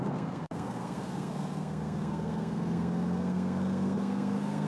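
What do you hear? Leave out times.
Volkswagen Thing's air-cooled flat-four engine running as the open car drives, with wind rushing past.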